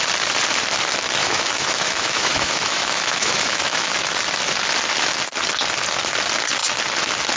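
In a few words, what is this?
rain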